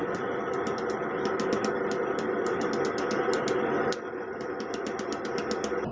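Hand hammer striking hot steel on an anvil in rapid blows, about six a second, over a continuous dense drone.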